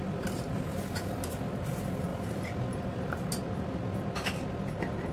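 Steel spoon stirring mutton and spice powders in a pressure cooker, with a handful of scattered scrapes and clicks of the spoon against the pot over a steady faint hiss.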